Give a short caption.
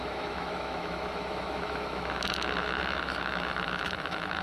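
Go-kart engine running under load on track, its pitch drifting up and down through the laps.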